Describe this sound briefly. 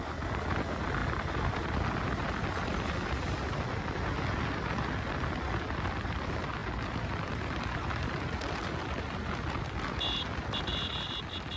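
Wind roar buffeting the microphone of a sport motorcycle riding at highway speed.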